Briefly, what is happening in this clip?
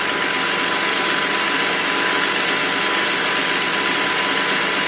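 iRobot Roomba S9+ robot vacuum running its motor steadily while sitting motionless, an even whir with a constant tone and no change in pitch or level: the robot stuck in what the owner calls a catatonic 'zombie' state.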